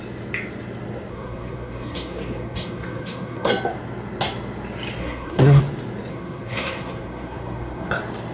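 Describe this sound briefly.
Tabletop handling sounds of a meal: scattered light clicks and taps.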